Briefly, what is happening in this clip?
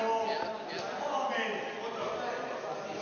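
Handball bouncing on a sports-hall floor amid shouting voices, echoing in the hall.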